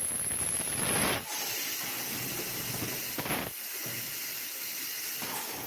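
Automatic PET bottle blow moulding machine running, with a steady hiss of compressed air. The low rumble drops away about one and a half seconds in, and a short, louder blast of air comes about three and a half seconds in.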